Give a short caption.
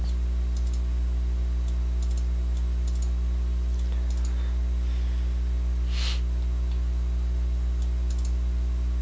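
Steady low electrical hum with a stack of evenly spaced overtones, with a few faint, scattered clicks.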